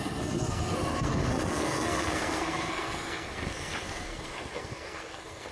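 The electric motor and propeller of a 15-foot Telemaster RC plane whine as it flies a low pass. The sound is loudest about one and a half seconds in, then its pitch drops as the plane goes by and fades away.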